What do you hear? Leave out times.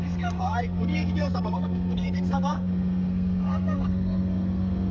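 Car engines droning at motorway speed, heard from inside a 1990s Honda Civic's cabin. The engine note climbs and drops a couple of times as the throttle changes, over road and wind noise.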